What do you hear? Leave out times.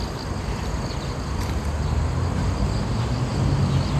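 Insects trilling steadily in high, unbroken tones over a low background rumble.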